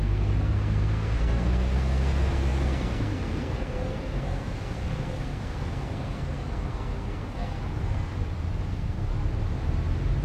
Berlin: Vermessungspunkt Friedelstraße / Maybachufer - Klangvermessung Kreuzkölln ::: 09.12.2010 ::: 16:12
Berlin, Germany, 9 December 2010